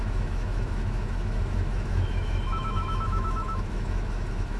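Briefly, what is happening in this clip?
A truck's engine idling with the AC blower fan on high, a steady low hum inside the cab.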